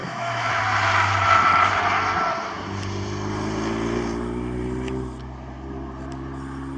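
Renault Mégane RS hatchback's engine and tyres as the car is driven hard through a corner. It is loudest about a second in as it passes, then a steady engine note carries on as it pulls away, quieter from about five seconds in.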